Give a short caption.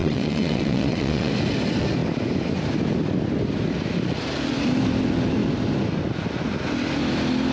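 KTM 640 Adventure's single-cylinder engine running hard under load on a dirt road.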